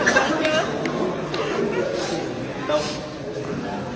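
Indistinct voices and chatter in a large hall.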